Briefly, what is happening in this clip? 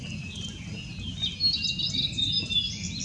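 Male blue-and-white flycatcher singing.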